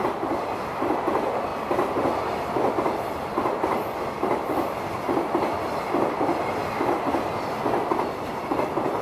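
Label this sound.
freight train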